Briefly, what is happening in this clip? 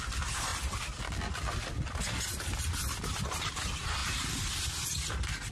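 A large knife cutting and scraping through a whole roast pig on a cardboard tray: an irregular run of scrapes and clicks, over a steady low rumble.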